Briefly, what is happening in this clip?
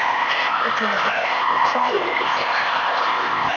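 Basketball dribbled on a hardwood gym court, with players and spectators shouting in a steady din of gym noise.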